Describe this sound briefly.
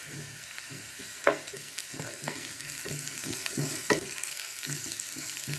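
Chopped onions, green chillies and capsicum sizzling in oil in a nonstick frying pan while a wooden spatula stirs them, scraping and knocking against the pan, with three sharper knocks.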